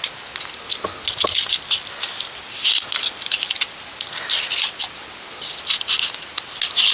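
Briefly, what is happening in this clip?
Sharp plastic clicks and snaps with short bouts of scraping as the plastic housing of an HTC Hermes (AT&T 8525) phone is pried and worked apart by hand and with a plastic pry tool.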